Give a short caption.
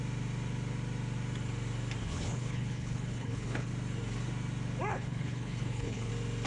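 Mini excavator's engine running steadily while the new hydraulic thumb is worked, its pitch dipping briefly several times under the hydraulic load.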